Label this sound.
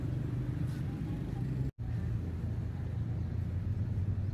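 traffic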